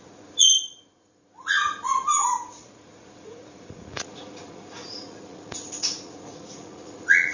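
African grey parrot whistling: a short high whistle just after the start, a quick run of chattering pitched notes about two seconds in, and another whistled call near the end. A single sharp click comes about halfway.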